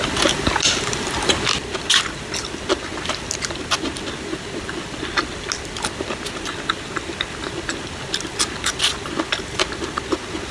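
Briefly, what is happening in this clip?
Close-up eating sounds: chewing and biting on crinkle-cut french fries, a run of short, sharp crunchy clicks.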